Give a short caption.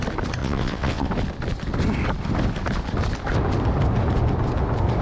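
A runner's footsteps on asphalt with wind buffeting a body-worn action camera's microphone.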